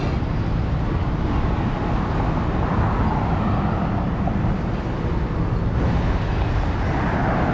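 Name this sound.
traffic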